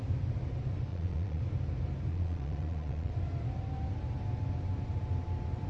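Steady low rumble, with a few faint, thin steady tones above it.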